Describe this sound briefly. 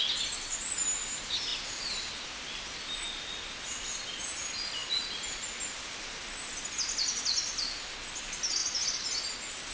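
Birds chirping, with many short, high-pitched calls and a few quick trills scattered throughout, over a steady background hiss.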